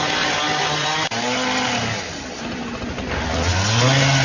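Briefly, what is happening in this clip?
Two-stroke chainsaw cutting into a large ironwood log, the engine running hard under load.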